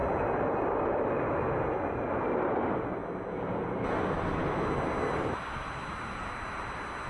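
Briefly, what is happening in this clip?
Loud jet engine noise of a Boeing 747-400 freighter's four engines at takeoff thrust, with a crackling edge.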